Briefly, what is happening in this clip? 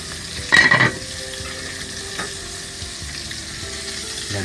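Chicken frying in hot oil in a pan, a steady sizzle.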